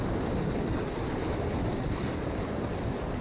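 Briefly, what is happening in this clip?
Whitewater rapids rushing and splashing around a kayak hull, with wind buffeting the microphone.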